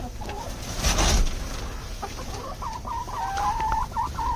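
Domestic hens clucking softly in a quick string of short, wavering notes through the second half. A brief bump or rustle comes about a second in.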